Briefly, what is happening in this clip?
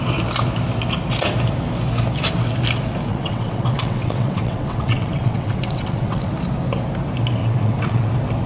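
A person chewing a mouthful of fried rice, faint and close: soft scattered mouth clicks and smacks.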